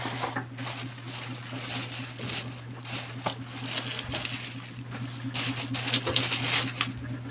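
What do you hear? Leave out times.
Clear plastic carry-out bag crinkling and rustling as it is handled right against the microphone, in uneven spells, over a steady low hum.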